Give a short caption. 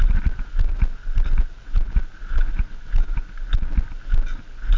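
Footsteps of a hiker walking a gravel canyon trail: an even, continuous run of low thuds, with a faint steady high whine behind them.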